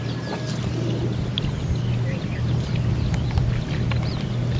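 Outdoor field ambience: a steady low drone with frequent short, high wildlife chirps and clicks scattered over it.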